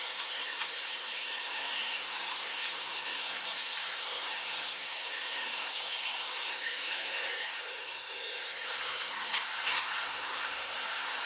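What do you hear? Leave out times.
Craftsman 3x21-inch electric belt sander running steadily with a whine and hiss as it sands wooden slats.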